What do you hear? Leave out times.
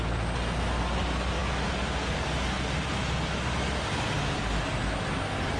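Volvo truck's diesel engine running as the truck drives, under a loud steady rush of noise.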